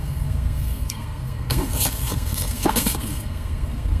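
A few light clicks and taps from handling an oiled piston with its rings, the loudest about three seconds in, over a low steady rumble.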